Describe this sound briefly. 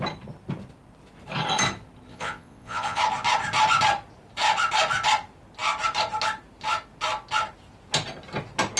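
Hand file worked back and forth on a piece clamped in a bench vise.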